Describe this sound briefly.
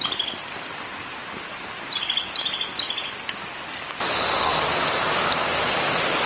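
A small bird chirps in two short runs of quick high notes.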